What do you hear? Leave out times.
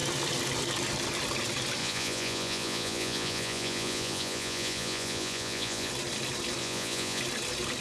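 Old Magic Chef top-load washing machine agitating: water and clothes sloshing and churning around the agitator, under a steady hum.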